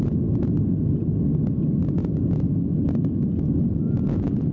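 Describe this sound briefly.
Cabin noise of a Boeing 737 on its takeoff roll: a loud, steady, deep rumble from the jet engines at takeoff thrust and the wheels on the runway, with many small rattling ticks.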